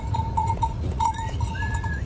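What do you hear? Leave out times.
A herd of goats on the move: bells tinkling steadily, with a few faint bleats and scattered clicks over a low steady rumble.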